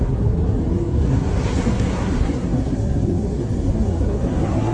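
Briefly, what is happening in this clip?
Ocean surf washing and breaking in shallow water, with heavy wind noise on a body-worn camera's microphone.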